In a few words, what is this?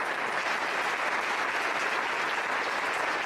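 audience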